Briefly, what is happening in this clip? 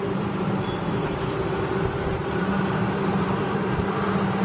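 Passenger trains moving slowly through a rail yard: a steady rumble with a low, even hum.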